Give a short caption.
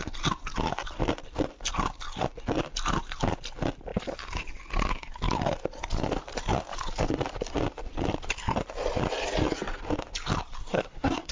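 Freezer frost crunching as it is bitten and chewed close to the microphone: a dense, continuous run of crackling crunches.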